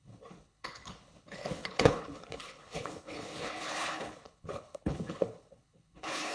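Cardboard packaging being handled: the inner tray slides out of its box with scraping and rubbing, and there are a few sharp knocks as the pieces are set down on a wooden table.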